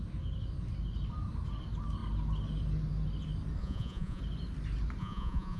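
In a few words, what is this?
birds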